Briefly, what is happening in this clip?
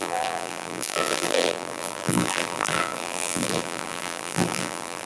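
About ten light, irregular knocks and clinks of kitchen items being handled and set down on a cooking table.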